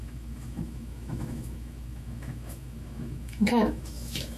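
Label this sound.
canvas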